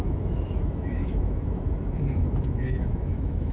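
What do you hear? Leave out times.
Steady low rumble of road and engine noise heard from inside a moving car's cabin.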